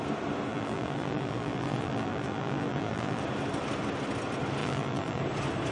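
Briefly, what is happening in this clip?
Steady engine drone and tyre and wind noise heard inside a truck cab cruising at highway speed.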